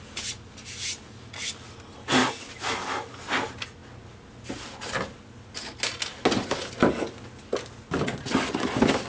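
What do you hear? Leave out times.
Cardboard box being unpacked: flaps scraping and rubbing as they are folded back, and moulded pulp packing inserts pulled out and set down, in irregular scrapes, rustles and knocks.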